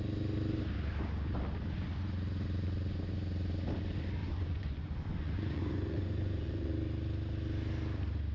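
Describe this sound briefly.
Honda Rebel 500 parallel-twin engine running through a Vance and Hines slip-on exhaust while the bike is ridden. The note holds fairly steady with a few brief breaks.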